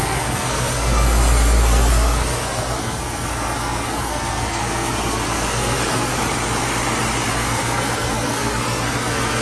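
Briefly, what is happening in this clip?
2021 Tempstar heat pump outdoor unit running, its compressor and condenser fan giving a steady hum.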